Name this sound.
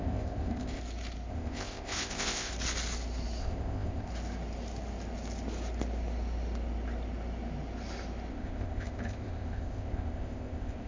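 cat tunnel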